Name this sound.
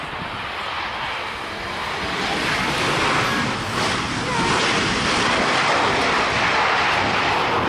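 jet airliner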